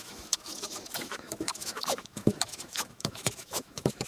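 Masking tape being pulled off the roll, torn and pressed onto a plywood panel: a run of irregular crackles and small tearing clicks.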